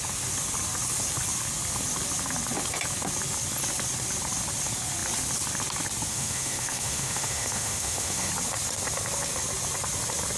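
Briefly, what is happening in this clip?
Whole cabbage cooking in hot liquid in a large aluminium wok: a steady hiss with bubbling, and a few light clicks and knocks scattered through.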